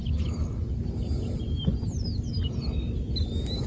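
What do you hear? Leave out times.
Birds chirping in short, gliding calls over a steady low rumble.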